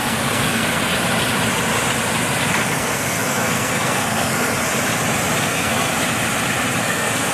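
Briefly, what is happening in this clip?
World corn combine harvester (102 HP) running steadily while harvesting corn, its engine and threshing machinery giving an even, unbroken noise.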